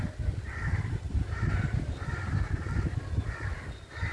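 A crow cawing over and over, about seven short caws at a steady pace, over a low, uneven rumble.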